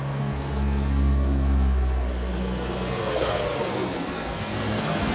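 A motor vehicle's engine hums steadily, loudest in the first half. About two and a half seconds in, a rising rush of engine and tyre noise follows as a vehicle drives past on the road.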